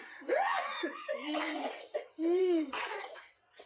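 Men laughing hard, with coughing mixed in among the laughs, in several loud vocal bursts.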